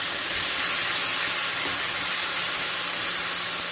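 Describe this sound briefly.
Marinated pork slices and chopped onions frying in hot oil in a pan, a steady loud sizzle as they are turned with a wooden spatula. A faint low steady hum sits underneath.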